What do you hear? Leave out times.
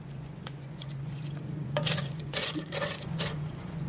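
Liquid poured from a carton into a metal cooking pot of clams, with scattered small clicks of utensils.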